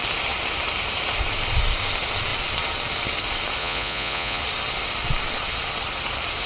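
Food frying in a pan, a steady sizzle with a couple of soft low knocks from the pan or a utensil.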